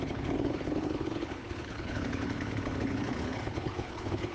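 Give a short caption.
Off-road trail motorcycle engine running under uneven throttle on a dirt trail, rising and falling in short surges.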